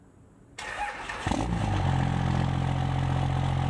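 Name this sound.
diesel engine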